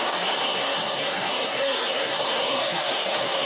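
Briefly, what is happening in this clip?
Buildskill BPS1100 650 W HVLP paint sprayer's turbine blower running steadily with a whine while spraying paint.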